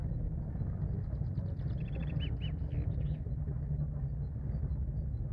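Steady low outdoor rumble with small birds chirping: faint high chirps repeat about twice a second, and a short run of bird calls comes about two seconds in.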